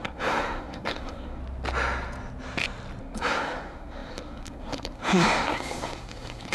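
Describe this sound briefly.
A man breathing heavily.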